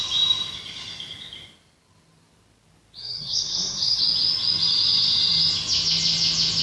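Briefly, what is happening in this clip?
A bird singing.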